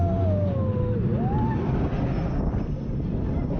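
Steady rushing wind noise on the microphone, with a drawn-out siren-like hooting voice. The voice slides down in pitch for over a second, then gives a shorter rising whoop.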